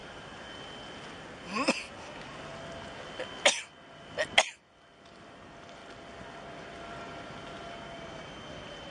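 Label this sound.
cough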